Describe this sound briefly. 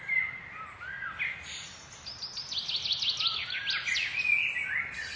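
Several birds chirping and singing in quick, repeated calls.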